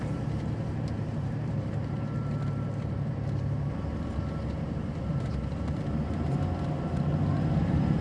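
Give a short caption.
Caterpillar C13 diesel engine of an MCI D4500CL coach bus, heard from inside the bus, running continuously as the bus drives.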